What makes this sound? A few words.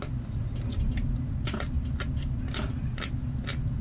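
hobby knife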